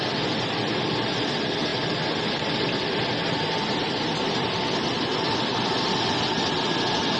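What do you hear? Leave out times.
Potato chip production line machinery running steadily: motors and mesh conveyor belts giving a continuous dense noise with faint steady hum tones, unchanging throughout.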